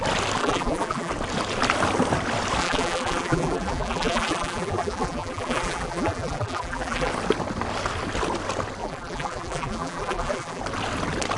Sound effects > Natural elements and explosions
Weak sea waves hitting a rocky side of the beach